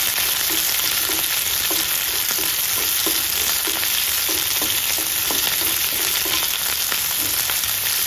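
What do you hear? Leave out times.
Chopped onion, capsicum and green chillies sizzling loudly in hot oil in a non-stick wok.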